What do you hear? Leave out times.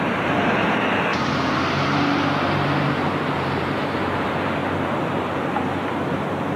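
SEPTA diesel transit bus running at a curbside stop amid steady street traffic noise.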